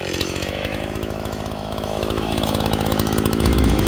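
Chainsaw with a 20-inch bar running at a steady speed, growing gradually louder.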